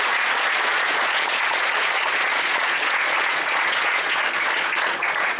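Audience applauding in a hall: dense, sustained clapping that thins out to a few scattered claps near the end and then stops.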